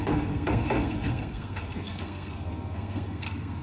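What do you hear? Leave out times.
Liebherr 954 excavator's diesel engine running with a steady low drone, under irregular knocks and crashes from hydraulic-breaker demolition of concrete and metal.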